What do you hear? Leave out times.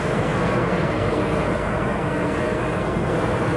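Steady drone of a high-pressure drain-jetting unit's engine and pump running as its hose jets out a blocked culvert pipe, with water gushing from the pipe into the channel below.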